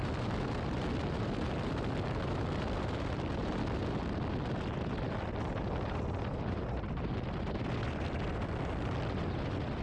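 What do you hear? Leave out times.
Open-cockpit Seven-style sports car at speed, heard from an onboard camera: the engine running hard under heavy wind buffeting on the microphone.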